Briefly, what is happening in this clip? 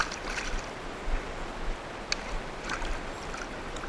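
Steady rush of a shallow creek's flowing water, with a few short splashes and knocks as a trout is handled in a landing net held in the stream.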